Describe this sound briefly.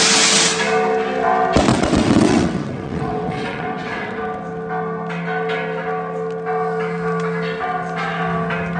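Parish church bells ringing a festive repique, several bells sounding together with repeated strikes. A firework rocket goes off over the ringing.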